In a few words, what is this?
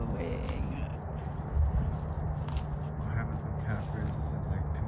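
footsteps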